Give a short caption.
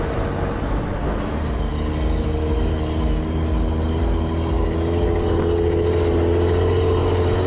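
Toyota motorhome's V6 engine running steadily while driving over a gravel and sand track, with tyre noise and wind heard from outside beside the front wheel.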